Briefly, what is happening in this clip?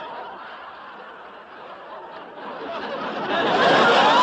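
People laughing and giggling.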